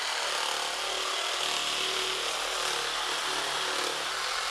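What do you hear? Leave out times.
Flex cordless jigsaw with a multi-purpose blade cutting through a yellow pine board, the motor and reciprocating blade running steadily under load.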